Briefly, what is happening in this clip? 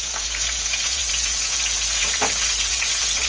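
Battered white oyster mushroom tempura deep-frying in hot cooking oil in a pan.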